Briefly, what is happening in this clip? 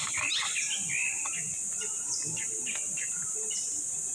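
Birds chirping in clusters over a steady, high insect drone.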